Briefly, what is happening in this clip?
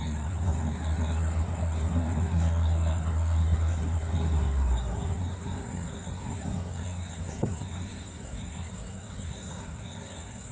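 Evening insect chorus.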